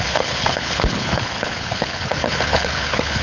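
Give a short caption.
Fireworks finale: a dense, continuous crackling of many small pops running together like heavy rain.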